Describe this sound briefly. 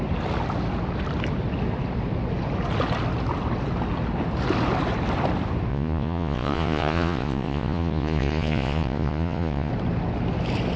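Muddy water of a flooded river rushing and churning past in a steady rush, with wind buffeting the microphone.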